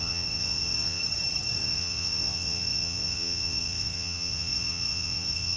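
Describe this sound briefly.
Insects calling in one steady, unbroken high-pitched drone with a fainter overtone above it, over a low rumble.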